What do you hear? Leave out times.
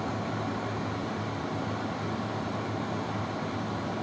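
An old, retro-style bathroom hand dryer running continuously: a steady rush of blown air with a low, constant hum under it.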